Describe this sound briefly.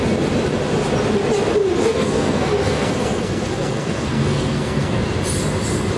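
A diesel-hauled freight train passing close by. Its locomotives go past first.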